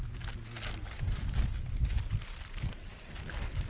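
Wind buffeting the microphone in uneven gusts, a rumbling low roar, with light irregular crackling over it.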